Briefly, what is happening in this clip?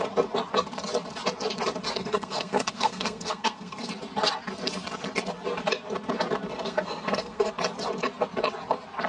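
Close-miked chewing of crumb-coated fried skewers: a dense, irregular stream of crunching crackles with wet mouth sounds.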